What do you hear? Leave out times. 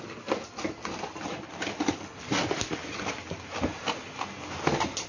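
A cardboard shipping box handled and unpacked by hand: irregular rustles, scrapes and knocks of cardboard flaps and packaging.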